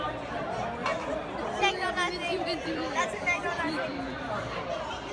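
Indistinct chatter: voices talking, none of it clear words, in a room with other people.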